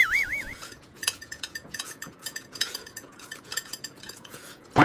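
Eating utensils clicking and clinking against bowls and dishes in many small irregular taps during a meal. At the very start there is a short warbling whistle-like tone.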